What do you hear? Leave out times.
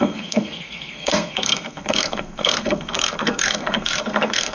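Hand ratchet clicking in short runs while backing out screws on a Cummins VGT turbo actuator housing.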